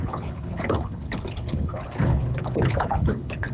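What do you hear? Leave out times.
Water lapping and trickling against the hull of a small boat, with scattered light knocks at irregular moments.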